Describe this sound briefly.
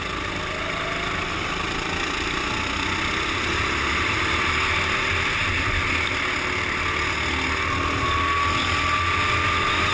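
Go-kart engine running at racing speed, its pitch slowly rising and falling as the kart speeds up and slows through the corners. Heard from a helmet-mounted camera, with a steady rush of wind over the microphone.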